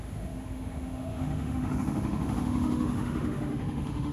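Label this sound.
car engine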